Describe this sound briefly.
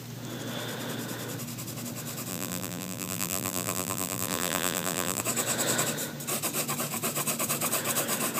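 Graphite pencil shading on paper: faint, continuous scratching of the lead stroked back and forth to fill in an area.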